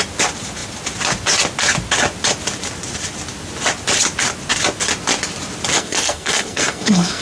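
A deck of cards shuffled by hand: quick card clicks and slaps in irregular runs, with a couple of short pauses.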